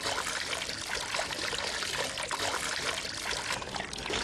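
Boiling water poured from a metal ladle over the skin of a hanging plucked duck, a steady pour trickling and splashing down the carcass: scalding the skin to tighten it before roasting.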